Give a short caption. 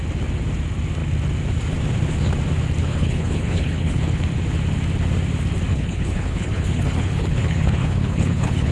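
Motorcycle engine running steadily at cruising speed, heard close from the bike itself.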